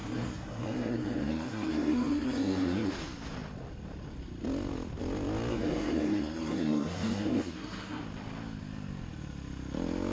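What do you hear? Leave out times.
Motocross bike engine revving hard up and down through the gears, heard from the rider's helmet. The pitch climbs and falls over and over, with the throttle shut off briefly several times for corners.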